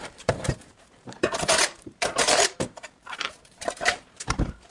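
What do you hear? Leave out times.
Metal hand tools and engine parts clinking and rattling in irregular bursts as an 8 mm wrench works the bolts of a small Honda-clone engine's cover during teardown.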